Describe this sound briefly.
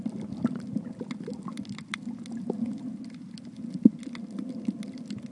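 Underwater sound picked up by a camera in its housing over a coral reef: a steady muffled low rumble of moving water, with many sharp clicks and crackles scattered through it.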